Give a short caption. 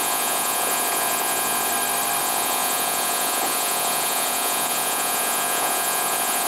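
FDM 3D printer running mid-print: a steady hum and hiss from its cooling fans and motors, with a few fixed tones held throughout.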